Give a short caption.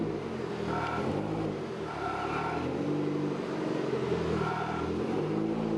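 Toyota MR2 Turbo's 3S-GTE turbocharged four-cylinder engine running and being revved, its pitch rising and falling repeatedly.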